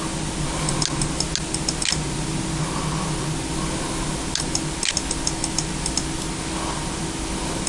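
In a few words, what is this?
computer mouse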